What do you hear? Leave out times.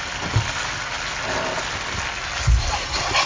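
Sugar syrup bubbling and sizzling in a nonstick pan, boiled down to a sticky stage, as fried boondi is tipped in and stirred with a steel spoon. The spoon knocks and scrapes against the pan several times over the steady hiss.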